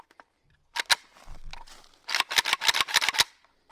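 Sharp metallic clicks and clatter of an AK rifle's magazine being handled at its magazine well and latch, with a quick run of clicks about halfway through. The latch is taken to be gummed up with mud, which is why the magazine came loose.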